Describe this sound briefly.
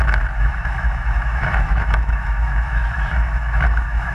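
Onboard sound of the Geec eco-marathon car driving at about 30 km/h: a heavy low rumble of road and wind noise under a steady high whine, with a few light knocks as it runs over the track surface.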